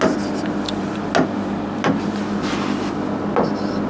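Whiteboard marker tapping and striking the board while writing: about five sharp taps at uneven spacing, with faint strokes between them, over a steady low hum.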